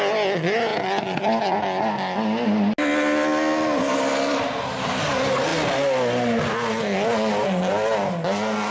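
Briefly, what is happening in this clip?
Peugeot 307 F2000 rally car's engine revving hard through gear changes, pitch climbing and dropping as it passes, in several short passes joined by sudden cuts; tyres squeal at times in the corners.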